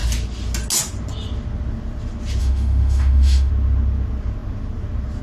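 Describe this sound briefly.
Metal palette knife clinking and scraping against the cake turntable and frosting.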